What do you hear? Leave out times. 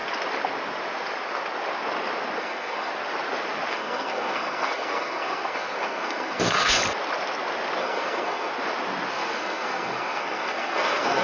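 Steady wash of the sea against a rocky shore.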